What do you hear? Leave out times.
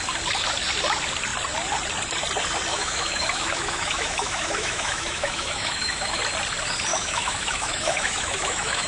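Steady trickling of running water, like a small stream.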